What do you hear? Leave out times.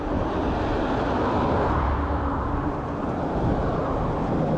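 Wind rushing and buffeting over the microphone of a moving electric bike, with road noise.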